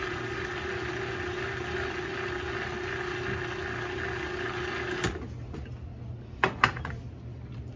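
Countertop food processor running steadily as it blends a thick cream sauce, its motor giving a constant hum; it cuts off suddenly about five seconds in. About a second later come two quick plastic clacks as the lid is taken off the bowl.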